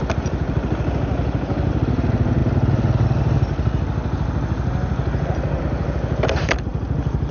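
Motorcycle engine idling at a standstill, a steady fast low pulse that swells slightly a few seconds in. Near the end come a few sharp clicks as the rider handles his helmet.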